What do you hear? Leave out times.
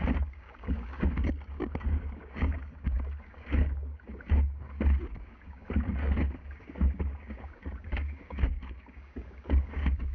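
Water rushing and splashing against a surfboard-mounted action camera as the board rides through small breaking surf, over a constant low rumble on the microphone.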